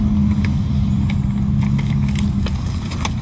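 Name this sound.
vehicle engine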